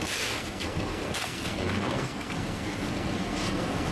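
Car driving on a rough, snow-covered road, heard from inside the cabin: a steady low rumble with bumps from the body shaking, and a few short hissing rushes.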